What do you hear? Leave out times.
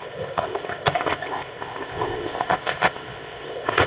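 Small screwdriver working screws out of the plastic underside of an Asus A43S laptop: scattered light clicks and scratching of the metal tip in the screw heads and of the tiny screws being handled.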